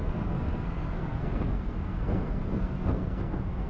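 Bajaj Dominar 400 single-cylinder engine running steadily while the motorcycle cruises on a highway, with wind rushing over the microphone.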